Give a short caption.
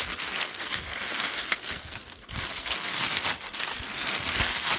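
Tissue paper crinkling and rustling loudly as hands unfold it in a gift box.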